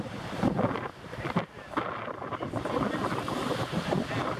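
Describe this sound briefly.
Wind buffeting the camera microphone in gusts, over the steady wash of breaking surf.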